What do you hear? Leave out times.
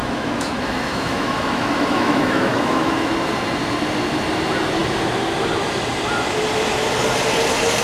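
JR Central N700A Shinkansen accelerating out of the station past the platform. Its traction-motor whine rises steadily in pitch as the train gathers speed, over a loud rumble of wheels on rail.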